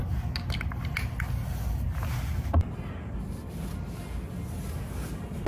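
A few small clicks and taps of objects being handled over a steady low hum, the loudest about two and a half seconds in. Near the end a louder steady rumbling noise cuts in suddenly.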